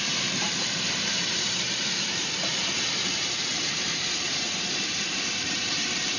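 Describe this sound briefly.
LNER K4 steam locomotive rumbling to a stand at the platform.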